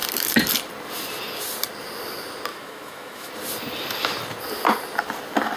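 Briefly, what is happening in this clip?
Crinkling and tearing of a drinking straw's wrapper as the straw is unwrapped and pushed into a chilled coffee cup.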